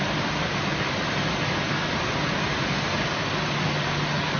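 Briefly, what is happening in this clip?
Leisuwash 360 touchless car wash machine at work.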